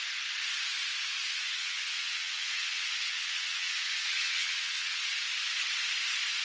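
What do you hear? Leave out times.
Fingers rubbing and scratching through hair on the scalp during a head massage: a steady close rustle.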